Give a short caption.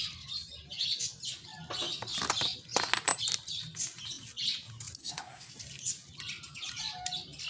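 Many small birds chirping continuously in the background.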